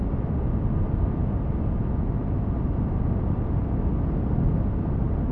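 Aprilia RS 457 motorcycle riding at steady speed: a continuous rush of wind noise over the microphone with the engine running underneath, even throughout.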